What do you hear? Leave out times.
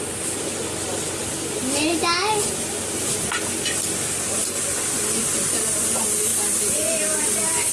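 Knife cutting through fresh leafy greens on a granite slab: scattered crisp cuts over a steady hiss that slowly grows louder.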